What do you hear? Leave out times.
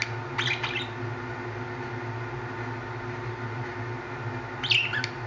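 Budgerigars chirping and squawking in clusters of short, sharp calls, with quieter stretches between, over a steady low hum.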